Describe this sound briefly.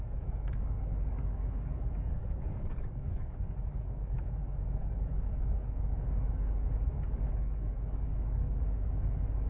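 Heavy truck cruising on a highway, heard from inside the cab: a steady, loud low rumble of engine and road noise, with a few faint clicks and rattles scattered through.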